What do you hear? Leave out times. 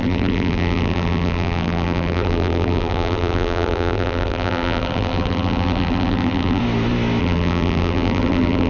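Suzuki GSX-R125's single-cylinder four-stroke engine running under way.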